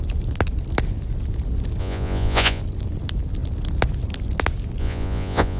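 Steady low hum with scattered sharp clicks and crackles.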